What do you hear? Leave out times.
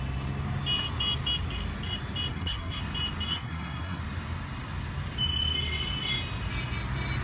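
Congested road traffic heard from inside a car's cabin: a steady low rumble of engine and tyres.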